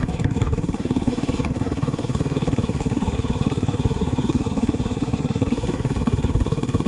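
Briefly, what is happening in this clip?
Beta 500 RR single-cylinder four-stroke dirt bike engine running under the rider.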